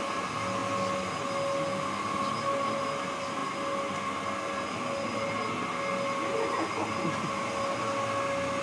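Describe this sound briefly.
Upright vacuum cleaner running on carpet: a steady motor whine over a rush of air.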